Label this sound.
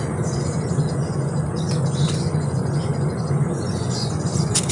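handling noise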